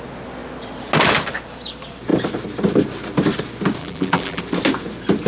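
A door banging shut about half a second in, then a run of footsteps, about three a second.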